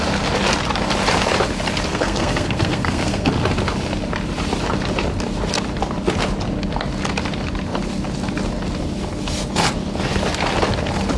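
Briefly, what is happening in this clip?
Small flour mill running, its steady hum and hiss joined by the patter of freshly milled flour pouring from its chute.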